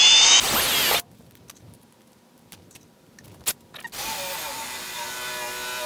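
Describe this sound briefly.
Kobalt cordless drill boring through the sheet-metal firewall.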